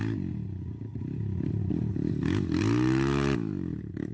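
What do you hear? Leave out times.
Honda CRF150L dirt bike bored up to 266 cc with a BRT engine kit, its single-cylinder four-stroke engine revving hard and easing off again and again as it rides around and wheelies.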